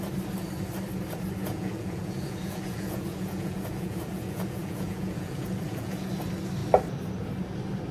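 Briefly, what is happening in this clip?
Chef's knife cutting onion on a wooden cutting board: light cuts with three sharp knocks of the blade on the board, over a steady low hum.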